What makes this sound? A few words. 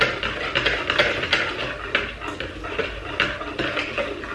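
whisk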